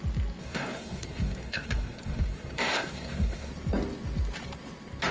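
Food sizzling on a hot gas grill, with several sharp metallic clicks and scrapes as metal tongs lift grilled chicken and foil packets off the grates.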